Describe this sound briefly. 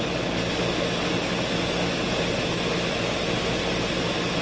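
Ninja countertop blender running steadily, blending a green smoothie of frozen strawberries, lemon, spinach, arugula and almond milk: an even whirring rush with a steady hum under it.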